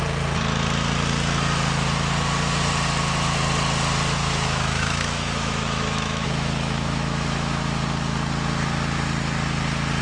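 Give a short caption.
A 25-horsepower John Deere G110 lawn tractor engine runs at a steady, even speed while the tractor pushes snow with its blade.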